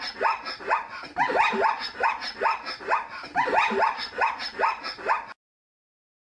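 Zebra calling: three runs of quick, barking yelps, several a second, each yelp falling in pitch. The calls stop near the end.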